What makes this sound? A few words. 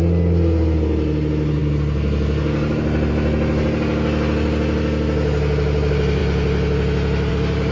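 car engine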